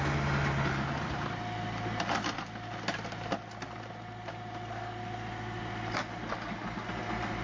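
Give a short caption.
Komatsu mini excavator's diesel engine running steadily while its grapple crunches and cracks through piled wooden and household debris, with scattered sharp snaps and clatters.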